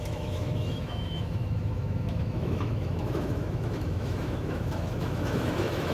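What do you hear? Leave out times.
Diesel engine of a JCB backhoe loader running steadily under load as its arm knocks down brick shop fronts, with scattered knocks and clatter of falling brick and debris.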